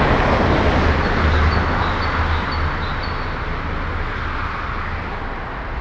Ascolto il tuo cuore, città. I listen to your heart, city. Several chapters **SCROLL DOWN FOR ALL RECORDINGS** - Marché en plein air le samedi après-midi aux temps du COVID19 Soundwalk
"Marché en plein air le samedi après-midi aux temps du COVID19" Soundwalk
Saturday March 28th 2020. Walking San Salvario district and crossing the open-air market of Piazza Madama Cristina
Eighteen days after emergency disposition due to the epidemic of COVID19.
Start at 3:03 p.m. end at 3:35 p.m. duration of recording 31'34''
The entire path is associated with a synchronized GPS track recorded in the (kmz, kml, gpx) files downloadable here: